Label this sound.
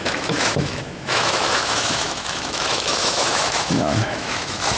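paper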